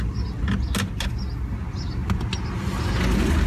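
Sharp plastic clicks and knocks as the airbag cover of a 1997 Dodge Ram steering wheel is pried loose from the hub, about five in all, over a low steady rumble, with a short rushing swell near the end.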